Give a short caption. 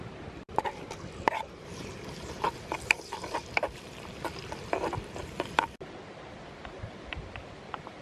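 Chopped red chilies and garlic frying in hot oil, sizzling with many sharp crackles and pops that come in two busy spells, over the steady rush of a stream.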